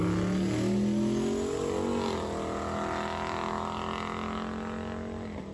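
Drag cars, one of them a turbocharged Chevy S10 pickup, accelerating hard down the strip. The engine pitch climbs, dips briefly about one and a half seconds in, then holds as the sound slowly fades with distance.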